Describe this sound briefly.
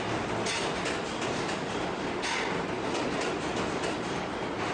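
R160A-1 subway train running along the station track.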